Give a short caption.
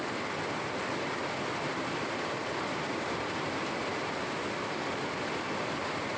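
Heavy rain falling steadily on trees and foliage, an even, unbroken rush with no thunder or single drops standing out.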